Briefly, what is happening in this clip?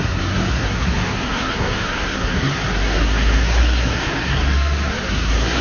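Road traffic on a wet city street: cars passing with tyre hiss over a continuous low rumble.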